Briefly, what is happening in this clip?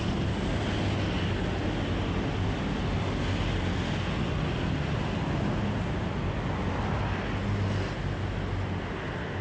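Road traffic.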